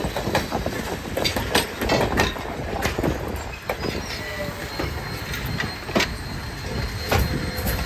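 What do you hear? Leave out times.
Steel passenger coaches rolling slowly past close by: a low rumble of wheels on the rails, with irregular clicks and knocks from the wheels and couplings and a thin, high wheel squeal.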